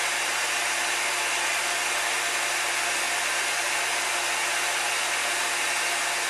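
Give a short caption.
Marvy heat embossing tool, a hairdryer-like heat gun, running with a steady blowing noise while it melts ultra-thick embossing enamel powder on a paper die cut.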